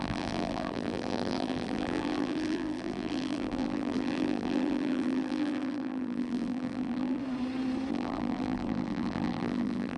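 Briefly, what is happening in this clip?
Several autograss racing cars' engines running hard on a dirt track. Their pitch rises and falls constantly as the drivers rev, lift and accelerate around the course.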